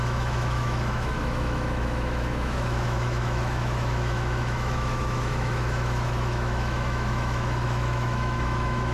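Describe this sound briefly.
Universal U650 tractor's four-cylinder diesel engine running steadily under load while pulling a corn planter, heard from inside the cab as a loud, even drone.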